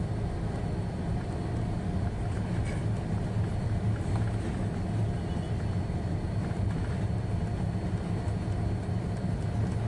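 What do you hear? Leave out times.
Steady cabin noise of an Airbus A330 taxiing on the ground: a low rumble of engines and airframe, with a faint steady high tone above it.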